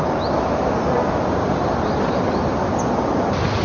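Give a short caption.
Steady low outdoor background rumble with short, high bird chirps scattered through it, often two or three in quick succession.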